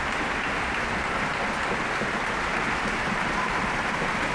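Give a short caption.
Large concert audience applauding, a dense, steady clapping that holds at an even level throughout.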